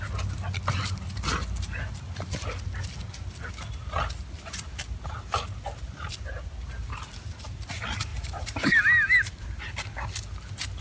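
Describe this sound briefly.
A golden retriever and a husky play-fighting: faint scuffling and breathing.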